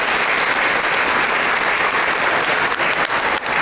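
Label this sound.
applause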